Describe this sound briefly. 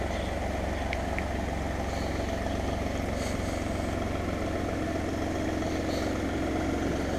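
Steady drone of a running engine with a deep rumble underneath, holding one even level throughout, with a few faint clicks.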